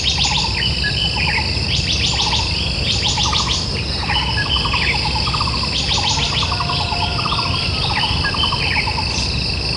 中路坑, 桃米里 - Sound of insects and birds
In the woods, Sound of insects, Bird sounds
Zoom H2n MS+XY